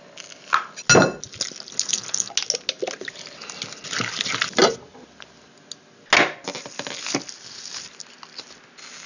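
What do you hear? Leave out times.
Close-up kitchen sounds in several short bursts: quick, rapidly repeated knife strokes on a wooden cutting board, sesame seeds being ground in a mortar, and scattered single knocks of dishes and utensils.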